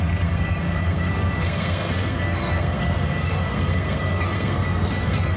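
CN SD75I diesel locomotive passing close by, its EMD 16-cylinder two-stroke engine running with a deep, steady rumble.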